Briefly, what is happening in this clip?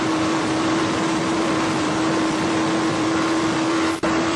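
Sport motorcycle engine held at high revs under hard acceleration, its pitch climbing slowly, with wind rush loud on the microphone.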